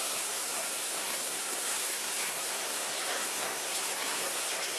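Oyster-omelette batter sizzling steadily on a hot flat iron griddle as it is poured over oysters and shrimp and spread with a metal spatula, with a few short spatula scrapes near the end.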